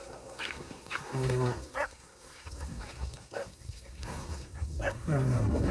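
Yoked Ongole bulls hauling a weighted tyre sled on a dirt track: scattered sharp clicks and clops from hooves and gear, with one short, low, steady-pitched call about a second in. Near the end a rough, louder dragging noise sets in.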